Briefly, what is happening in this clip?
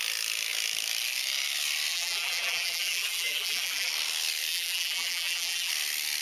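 Electric shearing handpiece running steadily as it cuts through alpaca fleece, its cutter clattering across the comb.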